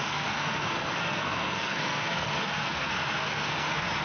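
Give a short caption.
Boeing 737-800's twin CFM56-7B jet engines running as the airliner taxis, a steady loud rushing hiss.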